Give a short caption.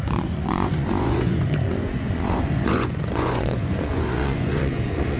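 Motorcycle engines running and revving, the pitch rising and falling.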